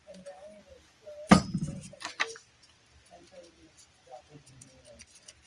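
A plastic glue bottle set down on a wooden table with a sharp knock about one and a half seconds in, followed by a few light clicks and faint rustles of fingers handling paper and lace.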